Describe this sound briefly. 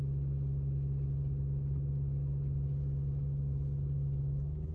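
Car engine and road rumble heard from inside the cabin while driving, a steady engine drone.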